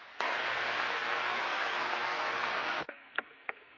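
CB radio receiver hiss: steady static begins about half a second in and cuts off suddenly about three seconds in, as a strong incoming station keys up and quiets it. A few faint clicks follow.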